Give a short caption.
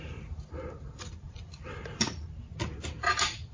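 Metal clinks and knocks of hand tools and valve parts on a Case 188D cast-iron cylinder head as a C-clamp valve spring compressor is set on the valves.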